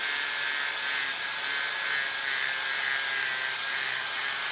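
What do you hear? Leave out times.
Angle grinder running with an abrasive sanding disc pressed against a steel katana blade: a steady motor whine over the rough scraping of the disc on the metal as it strips off rust.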